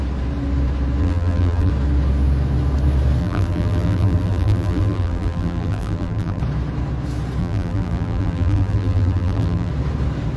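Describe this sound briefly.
Heavy truck's diesel engine running steadily on the road, heard from inside the cab, with road and tyre noise.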